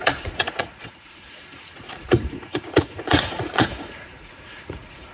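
A series of sharp clicks and knocks at irregular intervals, about seven in all, the loudest about three seconds in.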